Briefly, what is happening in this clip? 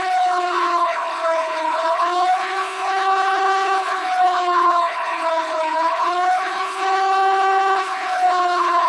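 Siemens FmSi 61 electric motor siren sounding the 'Warnung' alert signal.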